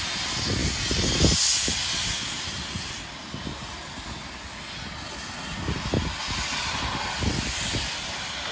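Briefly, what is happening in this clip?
LMS Ivatt Class 2 2-6-2 tank steam locomotive pulling away and approaching.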